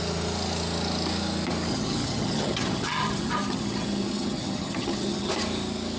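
Metal spoon stirring thick shrimp batter in a plastic box, with scattered clicks and scrapes of the spoon against the container, over a steady low hum.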